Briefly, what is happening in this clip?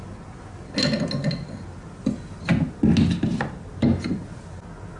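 Plastic and wooden marble-run parts being set down on a wooden floor and fitted together by hand: a series of irregular knocks and clacks.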